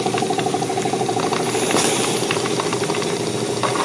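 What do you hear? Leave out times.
Hydrogen generator bubbling: zinc and hydrochloric acid fizzing in a flask, with the gas bubbling through a flask of water on its way into the can. A quiet steady fizz with many small pops.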